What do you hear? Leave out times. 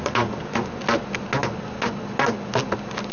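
A stretched rubber band plucked over and over by hand.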